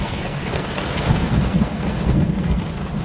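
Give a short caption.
Heavy rain falling on a car, with thunder rumbling low and long underneath.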